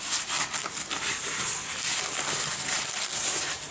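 Crinkling and rustling of paper and plastic film as a roll of toilet paper is handled and unrolled on top of its plastic-wrapped multipack, in a few irregular strokes.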